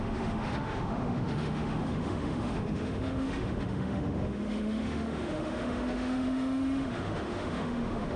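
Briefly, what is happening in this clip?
BMW E36 coupe's engine heard from inside the cabin under hard track driving. The engine note repeatedly climbs with the revs and drops back at each gear change or lift, over steady road and wind noise.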